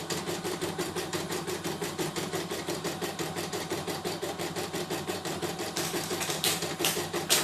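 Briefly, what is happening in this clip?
CNY E900 computerized embroidery machine stitching a design, the needle running at a fast, even rhythm as the embroidery unit moves the hoop.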